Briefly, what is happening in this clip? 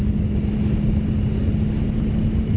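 Triumph Sprint ST 1050's three-cylinder engine running at a steady cruise, heard from on board the moving bike: one steady held engine note over a dense rush of wind and road noise.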